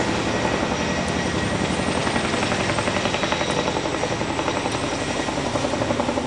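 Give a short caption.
CH-47 Chinook tandem-rotor helicopter taking off and climbing away, its twin rotors beating steadily.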